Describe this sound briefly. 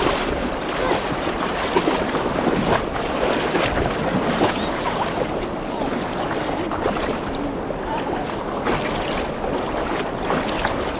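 Rushing mountain river water, a steady loud wash with constant splashing.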